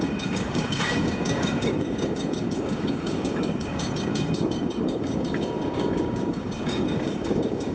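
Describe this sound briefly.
Freight train's covered hoppers and tank cars rolling steadily past, their steel wheels rumbling and rattling on the rails.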